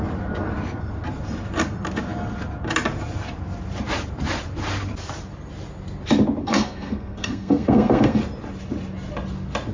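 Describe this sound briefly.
Hand work on a wooden dresser drawer: rubbing and scattered knocks of wood and a bar clamp being handled.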